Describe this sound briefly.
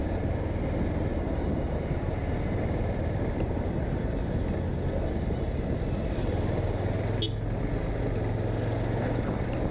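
Motorcycle running at moderate riding speed, a steady engine hum under heavy wind rush over the handlebar-mounted microphone.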